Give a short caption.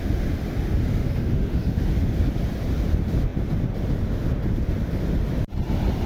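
Storm surf crashing and seawater rushing over an eroded beach bank, with strong wind buffeting the microphone into a heavy low rumble.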